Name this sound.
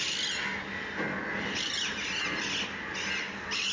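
parakeet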